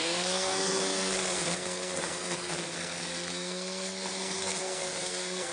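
Cordless string trimmer with a head-mounted electric motor spinning up with a rising whine, then running at a steady whine while its nylon line hisses through thick, overgrown weeds. The pitch sags a little near the end under the load, and the operator feels it lacking power in dense grass.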